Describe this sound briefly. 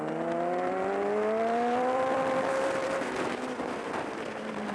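Kawasaki ZX-10R's inline-four engine heard from on the bike at track speed. The pitch drops as it slows for corners and rises hard as it accelerates out.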